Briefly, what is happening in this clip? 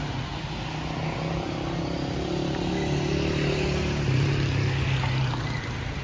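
City street traffic: car engines running close by in slow, busy traffic.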